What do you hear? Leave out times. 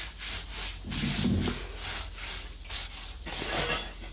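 Wet rag rubbed by hand over a mud-plastered wall in quick repeated strokes, spreading blue wash.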